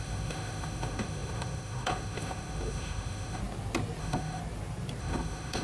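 A few scattered sharp clicks and taps, two of them louder, as hands work cables and connectors inside an open desktop computer case while a hard drive is connected, over a faint low hum.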